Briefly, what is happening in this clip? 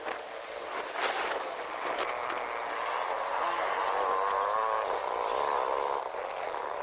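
Small motorcycle engine running while riding, its pitch wavering with the throttle, mixed with wind noise and a few knocks from road bumps.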